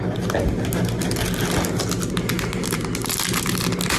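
Crinkling of a 2023 Prizm Football retail pack's plastic wrapper as the pack is handled and torn open, a faint crackle that grows denser and louder near the end.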